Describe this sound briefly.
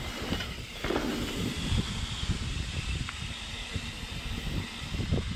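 Riding noise from a mountain bike on a dirt trail: wind rushing over the handlebar-mounted microphone and tyres rolling over dirt, with many small rattles and clicks from the bike.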